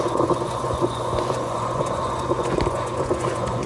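Stovetop moka pot on an electric burner bubbling faintly and steadily as it brews, the hot coffee being forced up into the top chamber.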